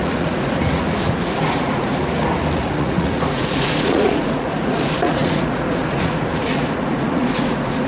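A spatula spreading mayonnaise over cooked pumpkin slices in a ceramic baking dish: soft wet scraping and squishing over a steady background hiss, with one sharp click just past the middle.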